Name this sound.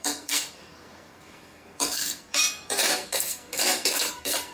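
cutlery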